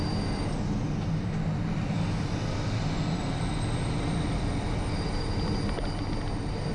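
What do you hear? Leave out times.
Semi-truck diesel engine running under way, heard inside the cab, its drone changing pitch a few times as the driver shifts gears.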